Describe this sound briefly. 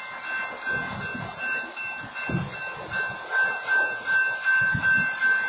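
Railroad crossing warning bell ringing faintly and continuously beside a stopped freight train. Irregular low thuds sound underneath it.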